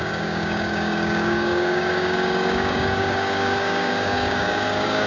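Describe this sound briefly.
Outboard motor on a small boat running steadily, its pitch creeping slowly upward.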